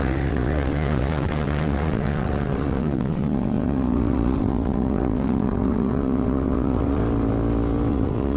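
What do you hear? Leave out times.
Yamaha YZ400F single-cylinder four-stroke engine in a three-wheeler conversion running hard on the move. Its pitch repeatedly climbs and drops as it accelerates and shifts gears.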